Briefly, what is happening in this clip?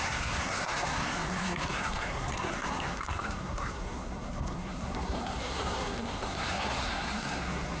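Small sea waves lapping and sloshing against a camera held at the water's surface.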